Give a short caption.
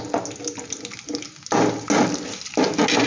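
Sesame oil sizzling in an aluminium kadai as chana dal, curry leaves and dried red chillies fry for a South Indian tempering, with a metal ladle stirring and repeatedly scraping and clicking against the pan.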